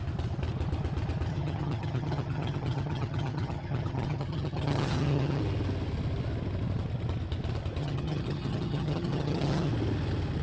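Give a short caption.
Harley-Davidson Forty-Eight's air-cooled V-twin running on a free-flow exhaust, a steady low lumpy idle.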